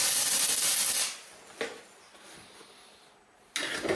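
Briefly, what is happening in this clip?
Electric arc welding.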